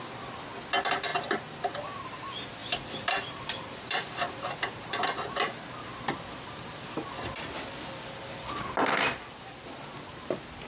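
Hand-handling sounds from the aluminum table and tilt mechanism of a Ryobi BS904G 9-inch bandsaw as the table is squared to the blade: scattered sharp metal clicks, taps and knocks. The loudest is a short rattle about nine seconds in.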